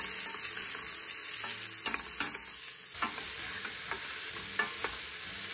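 Onions and chopped vegetables frying in a stainless steel pot, giving a steady sizzle. A wooden spoon stirs them, knocking and scraping against the pot several times.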